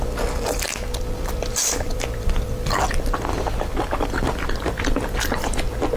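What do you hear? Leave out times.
Someone eating raw marinated shrimp: irregular sucking, biting and crunchy chewing of the shells and flesh, with a faint steady hum underneath.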